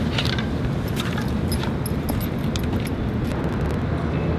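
Steady low vehicle rumble with scattered light clicks.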